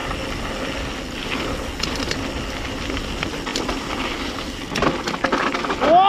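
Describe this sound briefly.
Mountain bike descending a rough dirt-and-rock forest trail: tyres rolling over loose ground, with the chain and suspension rattling and frequent knocks from bumps, over wind noise.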